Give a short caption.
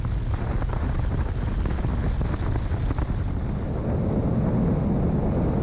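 Porsche Boxster driven on the open road with the roof down: loud, steady wind rush over the microphone with engine and tyre noise underneath.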